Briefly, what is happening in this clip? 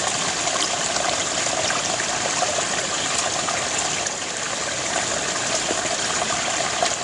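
Small, shallow rocky brook babbling and trickling over stones, a steady, unbroken rush of water.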